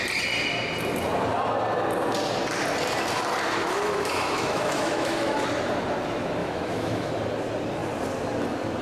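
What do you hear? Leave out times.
Celluloid table tennis ball pinging off the table and bats: a couple of single bounces early.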